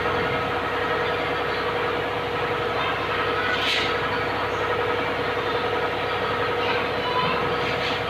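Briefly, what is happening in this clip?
Steady background hum of room noise.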